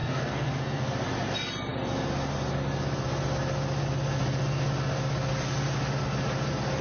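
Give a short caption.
Freight train passing at close range.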